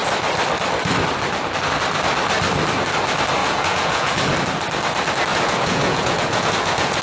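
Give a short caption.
A ground-level firework batteria: a long chain of firecrackers going off in very rapid succession, a continuous rattling crackle.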